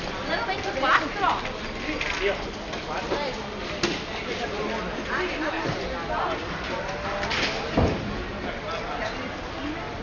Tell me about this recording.
"Jour du Printemps au marché aux temps du COVID19" Soundwalk, Saturday March 21th 2020. First Spring day at the Piazza Madama Cristina open market at San Salvario district, Turin. Eleven days after emergency disposition due to the epidemic of COVID19. Start at 10:12 a.m. end at 10:41 a.m. duration of recording 29’49”, The entire path is associated with a synchronized GPS track recorded in the (kmz, kml, gpx) files downloadable here: